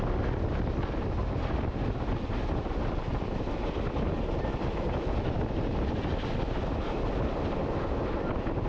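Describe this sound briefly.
Steady rumble and rattle of a moving passenger train, its cars rolling along the rails.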